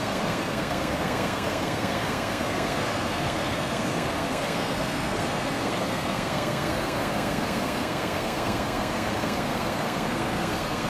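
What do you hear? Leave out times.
River rapids rushing steadily: the Lachine Rapids of the St. Lawrence, a constant, unbroken wash of whitewater noise.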